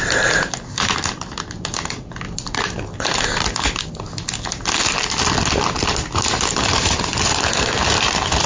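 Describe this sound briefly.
Thin clear plastic bag crinkling and crackling as hands handle it, open it and pull out a flat printed sheet.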